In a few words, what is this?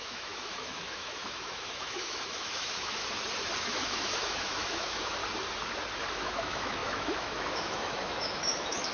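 river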